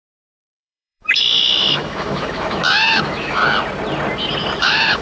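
Farmyard bird calls, honking like a goose: several short calls starting after about a second and a half of silence.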